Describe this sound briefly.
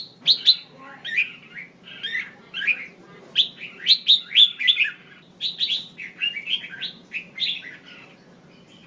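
Female red-whiskered bulbul calling: quick runs of short chirped and warbled phrases in bursts with brief pauses, over a faint steady hum.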